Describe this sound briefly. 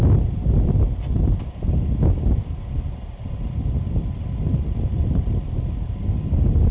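Gusty wind buffeting the microphone, a loud, uneven low rumble.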